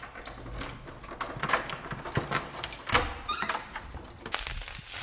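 Handling of a wooden door: irregular clicks and knocks of the handle and latch as it is opened, with a short rising squeak about three and a half seconds in. A steady high hiss starts near the end.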